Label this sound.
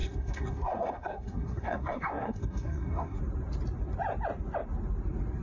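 crocodile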